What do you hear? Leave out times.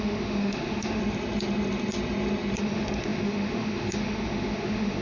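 Transfer-tape masking being picked and peeled off a laser-scored plywood round with a hooked weeding tool.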